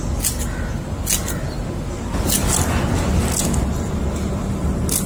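Kitchen scissors snipping a green onion into short pieces: several crisp, separate snips spaced roughly a second apart.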